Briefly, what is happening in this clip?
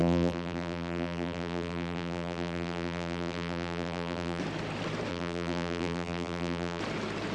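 Motorboat's outboard engine running under way, with wind and water noise.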